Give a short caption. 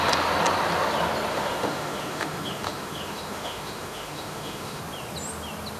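Running noise of a large-scale model Budd RDC-3 railcar rolling along garden track, fading away as it comes to a stop.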